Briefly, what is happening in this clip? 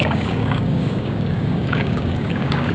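A steady mechanical hum with scattered short rustling sounds over it.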